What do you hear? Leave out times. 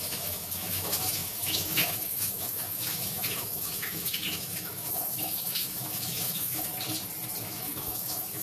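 Shower spray running steadily, the water splashing over a person's body and into a bathtub, with small uneven surges in the splashing.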